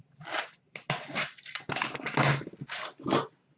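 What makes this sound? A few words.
cardboard box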